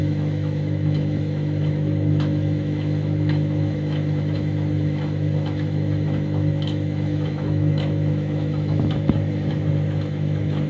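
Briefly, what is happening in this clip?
Front-loading washing machine in the main wash of a full-load cottons 40 cycle: the drum motor hums steadily as the wet laundry tumbles.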